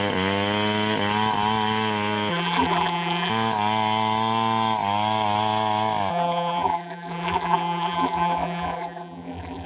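Two-stroke chainsaw running at high revs. A little past halfway its pitch dips and climbs back, then near the end it drops away as the throttle is released.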